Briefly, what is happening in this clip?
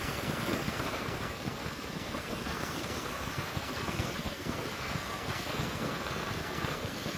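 Ocean surf breaking and washing up the beach, a steady rushing noise, with wind buffeting the microphone.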